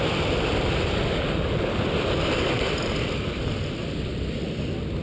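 Small surf washing up on a sandy beach, a steady rushing noise mixed with wind on the microphone.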